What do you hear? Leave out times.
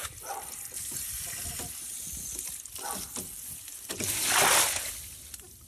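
Water draining and trickling out of the opened bottom cap of a homemade PVC first flush diverter onto grass, with many small clicks and scrapes of pliers handling the cap.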